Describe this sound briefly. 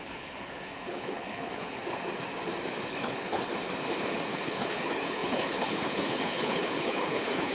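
Class 86 electric locomotive 86252 and its passenger coaches passing at speed.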